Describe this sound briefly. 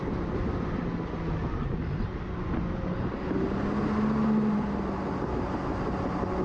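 Cat D5K crawler dozer's diesel engine running under load as it pushes dirt.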